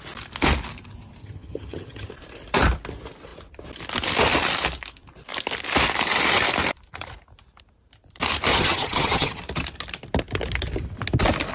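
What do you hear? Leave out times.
Paper and plastic grocery bags rustling and crinkling in irregular bursts as groceries are handled, with a few sharp knocks of items being picked up and set down.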